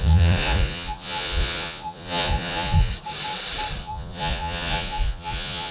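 Metal detector beeping in short pulses at one steady pitch, a few beeps a second, as it sits over a target during recovery. A few low thumps from handling and digging are mixed in.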